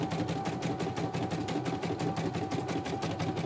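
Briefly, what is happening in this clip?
CNY portable embroidery machine stitching out a design: a fast, even clatter of needle strokes over a steady motor tone. It is a test stitch-out of the machine after repair.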